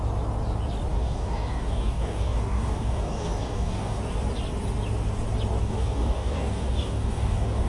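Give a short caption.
Insects buzzing over a steady low hum, with scattered short, high chirps throughout.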